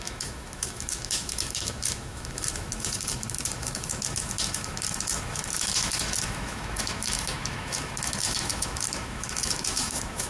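Dried Water Effects icicle strips being peeled off a plastic sheet: a run of small crackles and crinkles as the film lets go, denser about five and a half seconds in. One sharper click comes near the end.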